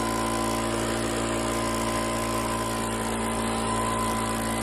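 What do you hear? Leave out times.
Leaf blower running steadily at full power, blowing leaves off a dirt trail.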